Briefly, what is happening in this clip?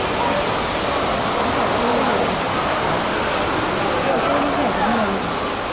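Steady rushing of a large indoor waterfall.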